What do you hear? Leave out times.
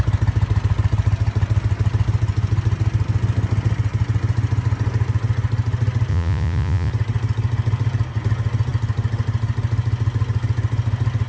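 Homemade V-twin motorcycle engine, built around Royal Enfield parts, idling steadily with an even, rapid beat through its exhaust.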